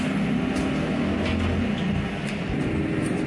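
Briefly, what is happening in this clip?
Electric hair clipper buzzing steadily as it trims hair at the nape of the neck.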